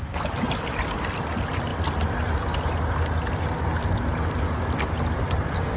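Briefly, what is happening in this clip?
Wind rumbling on the microphone out on open water, with water lapping and small splashes and ticks against a kayak.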